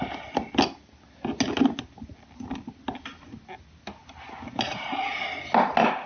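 Metal clinking and scraping from handling a Model T Ford ignition coil and tools, with two loud, sharp knocks about five and a half seconds in.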